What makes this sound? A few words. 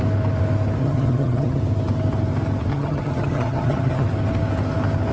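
combine harvester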